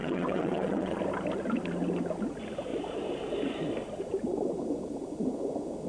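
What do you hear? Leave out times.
Underwater bubbling and gurgling water.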